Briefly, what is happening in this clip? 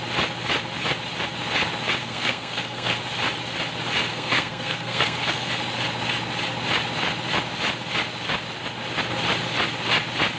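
Compressed air blown through a truck's paper air filter to clean out the dust, hissing in rapid, uneven pulses over a steady mechanical hum.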